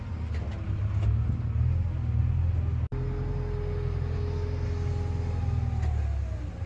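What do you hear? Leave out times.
Diesel engine of a JCB 3DX backhoe loader running under working load, heard from the operator's cab, its note rising and falling as the machine works.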